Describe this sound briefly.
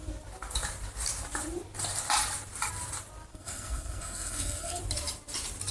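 Paper and ribbon rustling and crinkling as hands handle a folded-paper gift box and tie its ribbon bow.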